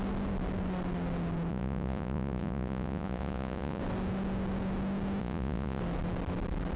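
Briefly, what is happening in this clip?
Race car engine running at speed, its note holding fairly steady with small rises and dips, under a heavy roar of wind noise.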